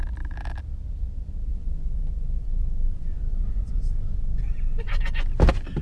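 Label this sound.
car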